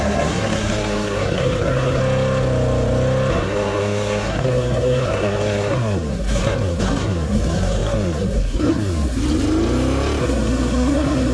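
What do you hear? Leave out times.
Honda CB750 Four Super Sport's four-cylinder engine running while its throttle is blipped, so the revs rise and fall again and again.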